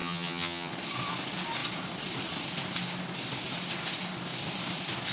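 Automatic mesh bag cutting and sewing machine running: a steady mechanical clatter over a low hum, with brighter swishes that recur at regular intervals.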